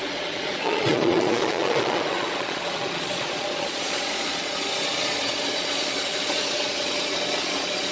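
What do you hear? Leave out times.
Pit-type gas carburizing furnace machinery humming steadily, with a few held tones, as the furnace lid is lowered and closed.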